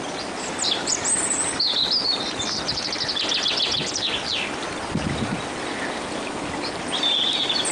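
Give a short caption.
A small woodland brook running steadily over mud and leaf litter.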